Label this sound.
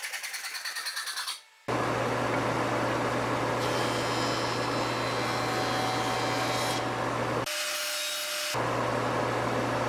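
woodworking saws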